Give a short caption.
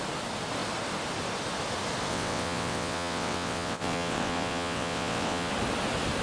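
Storm-driven sea surf crashing and foaming against a rocky shore: a continuous heavy rush of breaking water, with a few louder surges as bigger waves hit.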